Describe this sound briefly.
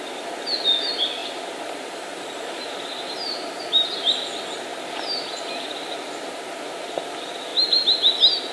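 Small forest birds calling faintly.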